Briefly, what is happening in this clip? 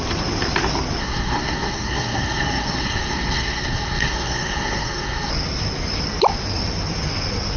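Crickets chirping steadily in a continuous high chorus.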